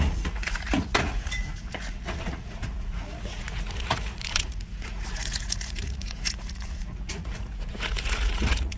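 Small cardboard boxes being handled and pushed into a train seat-back net pocket: irregular rustling, crinkling and light knocks, over a steady low rumble of the train.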